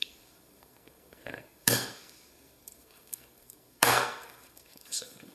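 Kitchen knife chopping through rabbit leg bone onto a plastic cutting board: two hard chops about two seconds apart, with a few lighter knocks of the blade and meat on the board between them.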